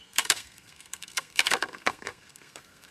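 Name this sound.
bamboo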